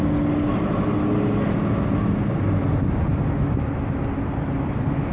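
Steady low rumble of vehicle engines, with a few faint held hums in it.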